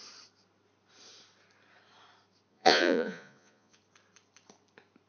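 A person close to the microphone gives one short, loud cough-like burst whose pitch falls steeply, about three seconds in, after a soft breathy exhalation at the start. Faint quick clicks follow.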